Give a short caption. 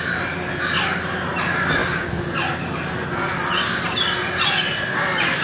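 Wild birds calling in woodland.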